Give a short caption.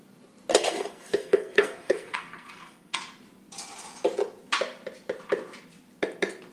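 A spoon clinking and scraping irregularly against a stainless steel bowl, stirring salt into flour and chopped fenugreek leaves. Some of the sharper knocks leave the bowl ringing briefly.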